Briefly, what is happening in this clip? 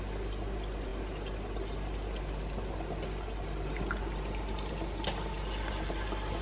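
Battered chicken wings deep-frying in canola oil in a pan.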